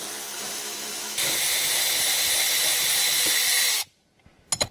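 Tesla electric power seat motor running as the seat moves along its track. It gets louder after about a second and a half, then stops abruptly about three and a half seconds in, followed by a single short click.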